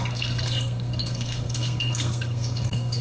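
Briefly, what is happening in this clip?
Oil heating in an iron kadai on a gas burner, giving scattered small crackles and pops, over a steady low hum.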